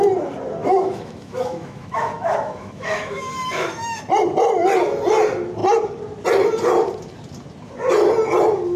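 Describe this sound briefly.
Shelter dogs barking and yelping over and over, one call after another with only brief pauses.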